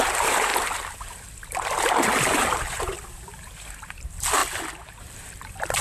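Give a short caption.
Shallow muddy puddle water being swished and stirred.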